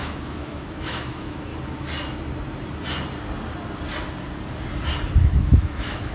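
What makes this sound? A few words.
breathing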